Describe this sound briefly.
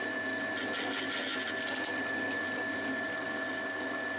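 Pillar drill running with a steady whine and hum while drilling 5 mm holes in an aluminium plate.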